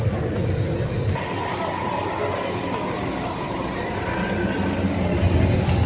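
Ambient noise of a crowded outdoor walkway with a low rumble, with a faint steady tone coming in about a second in.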